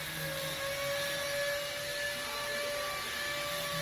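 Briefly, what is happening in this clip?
A motor running steadily: a constant whine over a loud hiss, holding one pitch with only slight drift.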